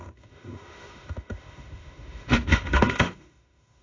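A plywood tabletop being handled on a pickup's carpeted drawer: a soft scraping as it slides, then a cluster of knocks and thumps about two and a half seconds in.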